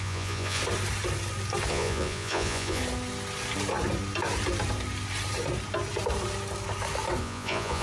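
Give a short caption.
Wooden spatula stirring and tossing shredded jicama and bamboo shoots in a hot pot, with a steady sizzle of the vegetables frying.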